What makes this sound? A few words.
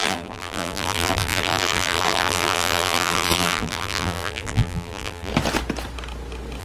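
plastic bag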